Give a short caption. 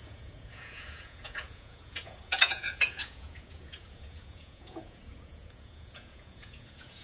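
Steady, high-pitched chirring of insects, with a few sharp clinks of spoons against plates and bowls.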